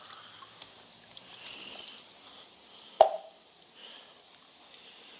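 Bath water from a bucket splashing and dripping as it is scooped by hand onto a small dog's wet coat and the wet concrete, in faint scattered drips. One short, sharp plop about three seconds in is the loudest sound.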